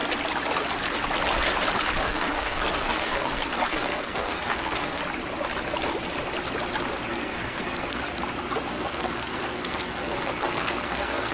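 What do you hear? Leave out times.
Hot tub jets running, a steady rush and churn of water driven by the spa's jet pump. The pump is working normally on a newly replaced Balboa control board.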